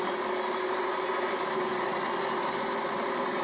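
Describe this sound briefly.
A homemade lathe running.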